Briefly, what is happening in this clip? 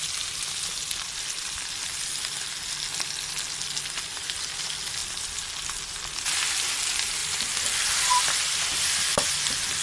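Beef pieces sizzling in hot oil in a karahi while being stirred with a wooden spatula, with a few light taps of the spatula on the pan.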